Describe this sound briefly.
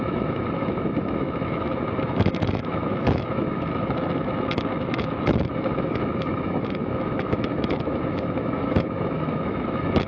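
Wind and road noise on a bicycle-mounted action camera during a fast descent at about 50–56 km/h: a steady rushing with a constant hum underneath. Frequent sharp clicks and knocks run through it.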